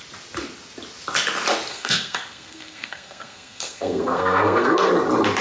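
A man gargling a mouthful of liquid for about two seconds near the end, after a few faint clicks from the bottle and his mouth.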